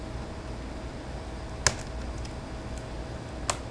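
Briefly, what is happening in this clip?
Back cover of a NextBook NX008HD8G tablet snapping onto the case.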